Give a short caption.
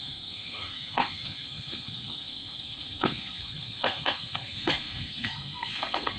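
Irregular sharp clicks and taps from hands planting a mulberry cutting in a soil-filled container.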